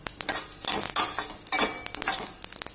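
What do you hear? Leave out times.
Steel spoon stirring mustard seeds and urad dal dry-roasting without oil in a stainless steel kadai: the seeds rustle and scrape against the metal, with many irregular clicks and light crackles as they heat.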